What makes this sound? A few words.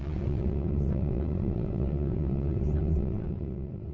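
van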